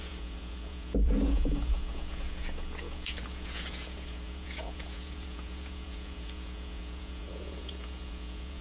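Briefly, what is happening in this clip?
Steady electrical mains hum, broken by a few knocks and handling bumps.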